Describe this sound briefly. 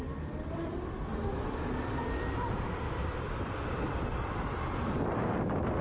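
Zero electric motorcycle riding away and picking up speed.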